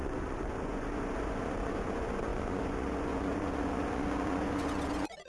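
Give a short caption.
Pickup truck's engine at full throttle on a drag-strip pass, heard from inside the cab.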